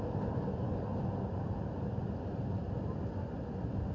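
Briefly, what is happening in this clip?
Manila MRT-3 train running between stations, heard from inside a packed carriage: a loud, steady rumble of the moving train with a faint murmur of passengers.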